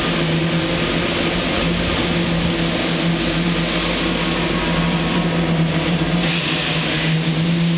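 Steady construction-machinery noise with a constant low hum, inside a concrete railway tunnel under construction.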